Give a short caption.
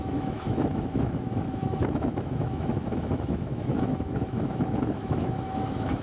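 Passenger train running along the line, a steady rumble of wheels on rails with some clickety-clack.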